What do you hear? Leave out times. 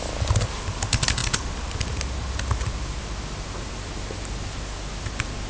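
Typing on a computer keyboard.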